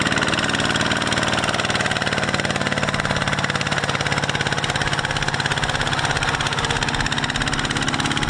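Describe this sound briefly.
Single-cylinder diesel engines of two-wheel walking tractors running under load as they haul loaded trailers through mud.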